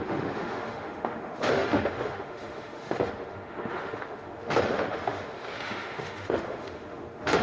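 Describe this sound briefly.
New Year's Eve fireworks and firecrackers going off.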